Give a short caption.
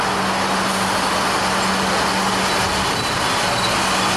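Comeng suburban electric trains.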